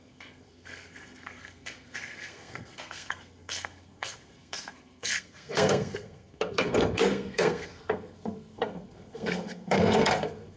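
A door being unlocked and opened: a run of clicks and knocks from its latch and bolt, with two louder clusters of metal clatter about five and a half seconds in and near the end.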